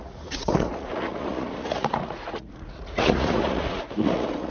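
Snowboard sliding and scraping over snow, with several sharp thumps and scrapes from the board, the strongest about a second in and again past the three-second mark.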